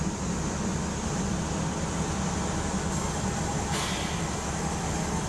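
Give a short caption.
Steady drone of a sawmill line's machinery (roller conveyors, log-handling gear and saws running), with a strong low rumble, heard through the glass of the operator's booth.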